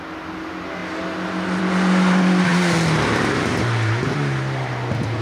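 Ford Fiesta race car's four-cylinder engine running at high revs, growing louder as it approaches and passes. About halfway through, its note drops to a lower, steady pitch as it goes away.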